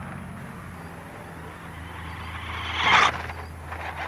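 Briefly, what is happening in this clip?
Radio-controlled Taiyo Jet Hopper truck running on dirt: a steady low motor hum fades as it drives off.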